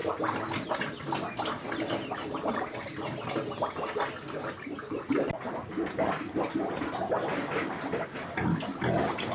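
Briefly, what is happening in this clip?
Pigs feeding on grain scattered on a concrete pen floor: a continuous busy crunching, chewing and snuffling.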